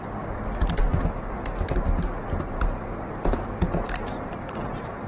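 Typing on a computer keyboard: key clicks in short, irregular runs of a few strokes at a time.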